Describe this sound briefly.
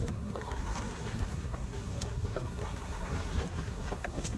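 Wind buffeting the microphone in a steady low rumble, with small scattered splashes and drips of water as a paddle board is paddled across open water.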